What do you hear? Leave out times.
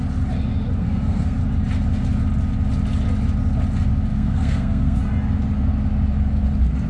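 Diesel engine of an Alexander Dennis Enviro 400 double-decker bus on a Trident chassis idling while the bus stands in traffic: a steady low drone heard from inside the passenger saloon.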